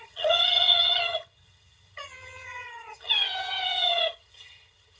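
A cat meows twice, and each meow is played back straight after by a talking, dancing cactus toy in a higher, squeakier voice: meow, echo, meow, echo.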